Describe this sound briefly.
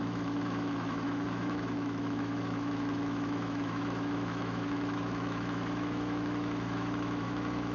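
Audi R8 Mk2 V10 Plus's 5.2-litre V10 through an Fi valved aftermarket exhaust, idling steadily.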